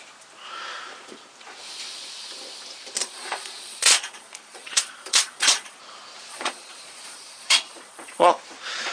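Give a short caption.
A starter relay (solenoid) is energized by touching a battery-charger clamp to its terminals. It gives faint scattered ticks.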